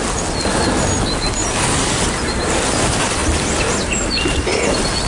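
Small birds chirping now and then over a steady low rumble of wind on the microphone, with a brief rustle of clothing or the rod being handled near the end.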